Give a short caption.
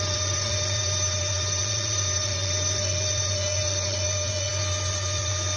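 Small electric rotary tool with a tiny wheel brush running at a constant speed, a steady whine over a low hum, while a gold ornament is held against the brush to polish it.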